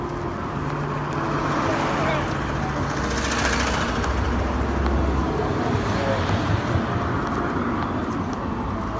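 Road traffic: cars driving past on a busy street, with one vehicle passing close and loudest around the middle.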